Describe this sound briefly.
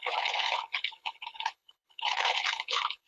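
Foil-lined Cheetos snack bag crinkling as it is handled and tilted, in three spells of rustling, the first two longest.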